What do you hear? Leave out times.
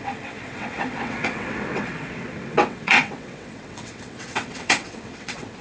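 A steel pry bar levering against a welded-in engine crossmember: scraping and scattered metal clanks.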